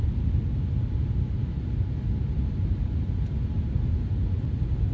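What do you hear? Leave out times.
Boeing 787-8 cabin noise: a steady low rumble with a thin, steady high whine from the wing flap drive as the flaps extend.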